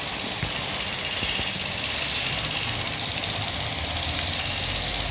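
Small pump on a diesel filter test rig running steadily with a fast, even rhythm, drawing diesel mixed with water through the filter; a brief hiss about one and a half seconds in.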